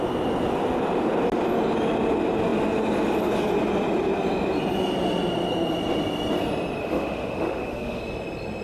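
Subway train running along the rails: a dense rumble with high, thin wheel squeal, starting abruptly and easing off slightly toward the end.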